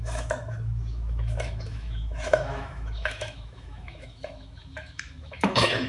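Sipping milk tea through a straw and chewing soft tapioca pearls: small wet clicks and slurps. About five and a half seconds in, a louder clatter as the glass mug with ice is set down on the wooden table.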